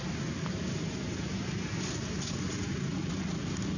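Steady low hum and rumble of background noise, with a few faint short clicks about halfway through and near the end.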